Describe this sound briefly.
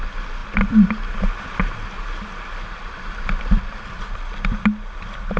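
Whitewater rapids rushing around a kayak, with irregular paddle splashes and sharp slaps of water against the hull.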